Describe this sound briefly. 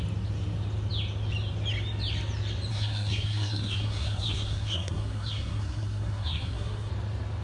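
Small birds chirping repeatedly over a steady low rumble.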